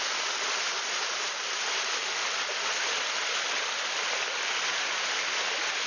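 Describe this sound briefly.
Water of a rocky jungle waterfall cascading and splashing over boulders.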